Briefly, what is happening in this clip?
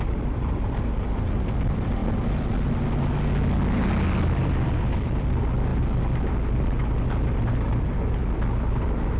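GAZ-67's four-cylinder side-valve engine running steadily while the jeep drives along, heard from inside the open cab with heavy low rumble from wind and road.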